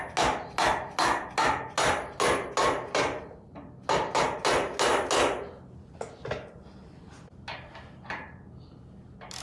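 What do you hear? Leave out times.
Hammer blows on the lower coilover mount of a Mustang II lower control arm, seating the mounting bolt through the shock's bushing.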